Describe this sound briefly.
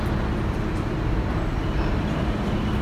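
Steady urban waterfront ambience: a low, even rumble with a constant engine-like hum underneath.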